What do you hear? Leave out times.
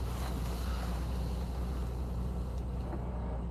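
Steady low hum of a car idling, heard from inside the cabin.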